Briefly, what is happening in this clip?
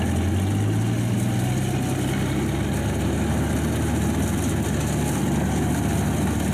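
Kubota rice combine harvester's diesel engine running steadily as the machine cuts rice.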